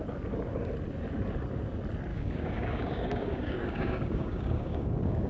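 Wind buffeting the microphone, with the hiss of an iceboat's runners on the ice that swells between about two and a half and four and a half seconds in as the boat passes close by.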